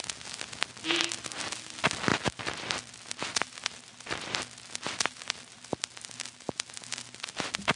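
Crackling static: irregular pops and clicks over a steady hiss, with a faint low hum underneath.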